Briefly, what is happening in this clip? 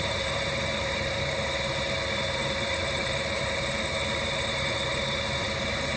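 CNC tool grinder running with a steady hum and a constant whine from its grinding-wheel spindle and drives.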